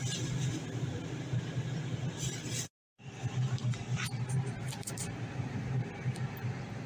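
Steady low hum and rumble inside an enclosed observation-wheel gondola as it rides, with a short total dropout a little before the middle and a few light clicks afterwards.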